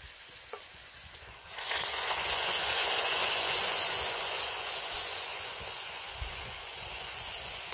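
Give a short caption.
Food frying in a hot pan.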